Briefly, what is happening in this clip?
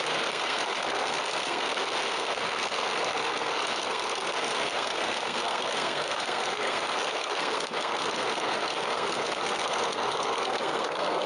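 Heavy storm rain pelting a car's roof and windshield, heard from inside the car as a dense, steady hiss full of small ticks from the drops.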